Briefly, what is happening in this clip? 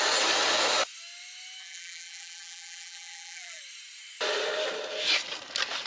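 Warn 8274 winch drum turning under power with an abrasive sheet held against it by hand, a loud steady scraping as surface rust is sanded off the drum.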